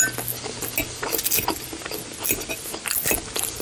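Crunchy chewing of a lettuce salad, picked up close, with a sharp clink of a metal fork against a glass bowl just after the start and scattered crisp crunches after it.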